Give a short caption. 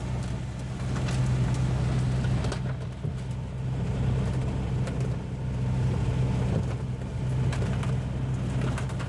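John Deere 9570 harvest machine running under load, heard from inside its cab.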